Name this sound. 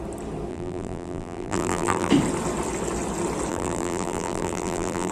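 simmering curry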